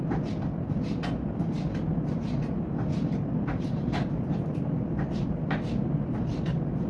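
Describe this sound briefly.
Kitchen knife slicing goat liver on a plastic cutting board.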